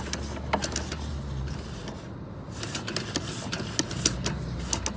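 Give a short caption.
Irregular clicks and knocks of a sewer inspection camera's push cable being worked back and forth in the line to clear sludge off the camera lens, over a steady low hum.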